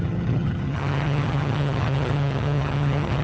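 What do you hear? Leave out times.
DJI quadcopter's motors and propellers humming steadily, heard from the camera mounted on the drone, with wind noise on the microphone.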